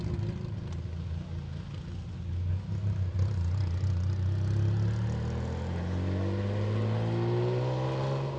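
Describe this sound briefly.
Singer DLS Turbo's straight-piped twin-turbo 3.8-litre flat-six idling.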